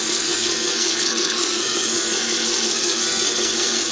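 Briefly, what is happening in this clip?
High-speed candy packing machine running steadily: a loud, even mechanical whir with a steady low hum under it.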